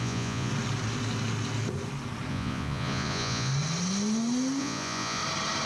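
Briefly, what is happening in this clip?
High-powered countertop blender running, grinding soaked nuts and dates with water into a thick paste.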